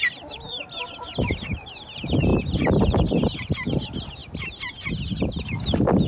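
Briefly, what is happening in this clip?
A flock of young, half-grown chickens peeping and cheeping continuously in high, short chirps. The chirping is broken by irregular low rumbles that come and go and are louder than the birds.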